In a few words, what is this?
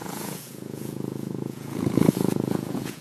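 cat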